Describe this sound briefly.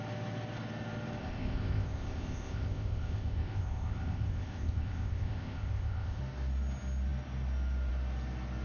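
Asphalt paver's diesel engine running steadily.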